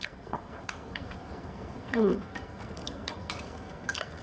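Eating utensils, spoon and chopsticks, clicking and scraping against glass and ceramic bowls in a string of light, irregular clinks. A brief voice sound comes a little past halfway.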